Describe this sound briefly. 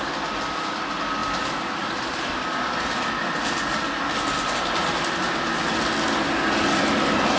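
Model railway locomotive, a model of a 'Ludmila' diesel, running along the track with motor whine and wheel rumble.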